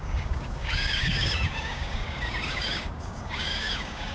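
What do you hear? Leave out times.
Electric motor and drivetrain of a 1/10-scale Axial Wraith RC rock crawler whining in two short bursts, rising and falling in pitch with the throttle as it climbs a boulder.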